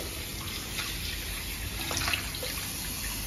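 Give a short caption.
Tap water running steadily into a basin for a foot wash, with a few light splashes and knocks.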